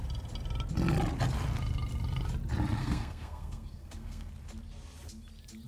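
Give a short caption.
African wild dogs giving brief high chirping calls.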